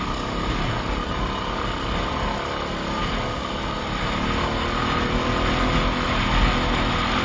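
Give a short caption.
Yamaha WR250R's single-cylinder four-stroke engine running under way, its pitch rising and falling with the throttle a few times.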